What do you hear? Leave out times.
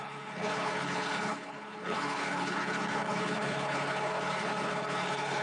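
Kahlenberg T3A hockey goal horn sounding a goal.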